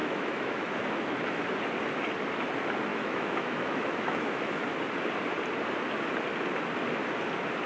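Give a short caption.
River water flowing: a steady, unbroken rush of moving water.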